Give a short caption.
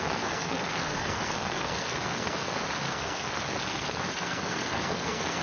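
Heavy rain falling steadily on a wet road.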